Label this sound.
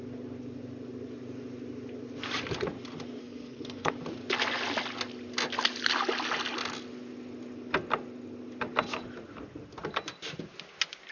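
trolling motor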